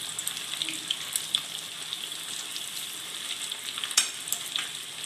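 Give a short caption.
Breadcrumb-coated chicken pieces deep-frying in hot sunflower oil on high flame, now and then stirred with a spoon: a steady sizzling hiss full of small crackles.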